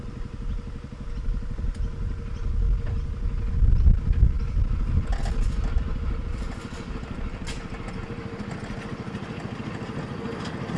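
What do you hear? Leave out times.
Ride-on miniature railway train running along its track: a steady mechanical running noise.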